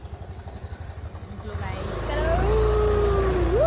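A motor vehicle engine running close by with a fast low throb, growing louder about two seconds in. Over it, a drawn-out voice tone holds, then swoops up and back down near the end.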